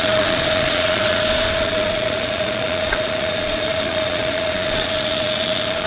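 Dyson DC11 canister vacuum cleaner running steadily: one high, steady motor whine over rushing air. It is sucking through a turbine brush head held against the end of the wand without an adapter.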